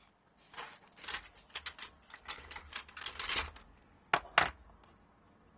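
Hand tools and small parts being handled on a wooden workbench: a run of irregular rustling and clattering, then two sharp clicks close together about four seconds in.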